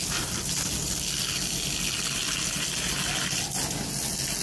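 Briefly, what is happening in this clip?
Water from a garden hose spraying in a steady stream onto potted plants and soil, with a steady low hum underneath.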